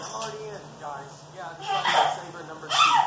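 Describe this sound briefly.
A baby squealing and a small dog yipping during a tug of war over a plush toy: three short, high-pitched cries.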